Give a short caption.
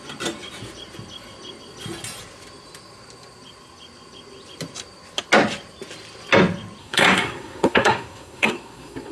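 Pliers working a steel tie wire against brick and a wooden frame.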